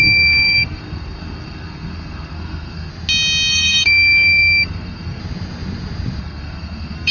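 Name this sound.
drone controller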